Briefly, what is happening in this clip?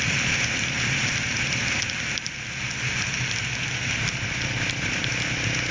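Yamaha Raptor 700's single-cylinder four-stroke engine running steadily while the quad travels along a snowy road, under a steady noise of wind and tyres.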